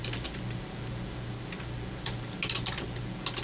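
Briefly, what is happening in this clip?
Computer keyboard keys and mouse buttons clicking in an irregular scatter of short taps, over a low steady electrical hum.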